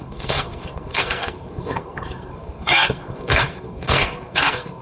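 Chef's knife dicing an onion on a wooden cutting board: about six separate chops, with a pause of a second or so in the middle.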